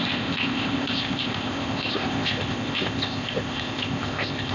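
Chewing and handling of crispy fried chicken: scattered small, irregular clicks and crackles over a steady low hum.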